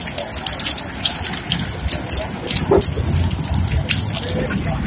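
Egg frying in hot oil in a pan, sizzling with frequent irregular crackling pops.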